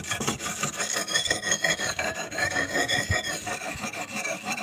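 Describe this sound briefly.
A hand-held whetstone rubbed in quick back-and-forth strokes along the wetted steel edge of an MCK dodos, a palm-oil harvesting chisel blade, as it is sharpened: a steady gritty scraping of stone on steel.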